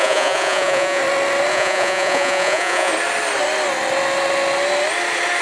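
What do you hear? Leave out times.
DeWalt DCCS677 60V 20-inch brushless battery chainsaw cutting through a log: a steady motor and chain whine whose pitch wavers under load in the cut.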